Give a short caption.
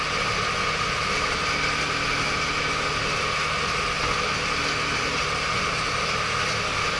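Diesel engine of a 75-horsepower ISEKI tractor running steadily while driving on the road, heard from inside the cab, with a steady high whine over the engine hum.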